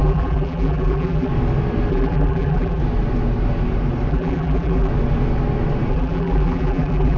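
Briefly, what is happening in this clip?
Kubota M7060 tractor's four-cylinder diesel engine running steadily as the tractor drives, heard from the cab, its pitch drifting slightly up and down.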